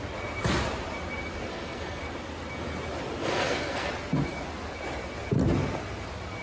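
A 25 kg paper sack dropped into a stackable plastic crate lands with a sharp thud about half a second in. Paper rustles and a low knock follow, then the loaded crate is set down on a second crate with a heavy thud, and there is another knock near the end.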